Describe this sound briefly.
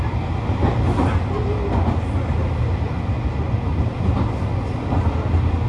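Tobu Noda Line electric commuter train running, heard from inside the carriage: a steady low rumble of wheels on rails, with a few light clicks.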